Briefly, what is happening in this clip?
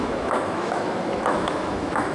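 Table tennis rally.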